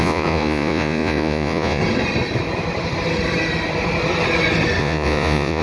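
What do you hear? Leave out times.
Freight cars of a passing freight train rolling by close: a steady rumble of steel wheels on rail with clickety-clack over the rail joints, rising and falling slightly, and a thin high wheel squeal running underneath.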